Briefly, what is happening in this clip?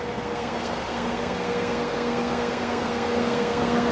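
Double-headed EF64 electric locomotives hauling an oil tank train into a station: a steady electric hum over the rumble of the train grows louder as they approach and pass.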